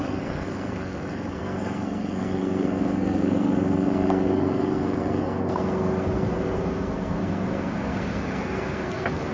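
Steady engine drone with several held low tones, swelling in loudness around the middle and easing off again.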